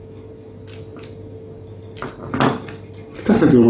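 Knife work on cookie dough over a steady low hum: a few faint ticks of the blade scoring the dough on baking paper, and a short clack about two and a half seconds in as the knife is laid down on the plastic cutting board. A man's voice starts near the end.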